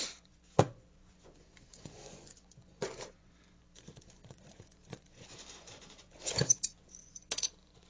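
Handling clatter of a plastic toy blaster and a glass bottle, sharp clicks and clacks, as a metal crown cap is taken off the bottle and drops clinking onto the cutting mat about six and a half seconds in.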